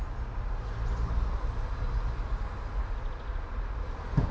all the mornings of the ... - jan 30 2013 wed
Maribor, Slovenia, 30 January 2013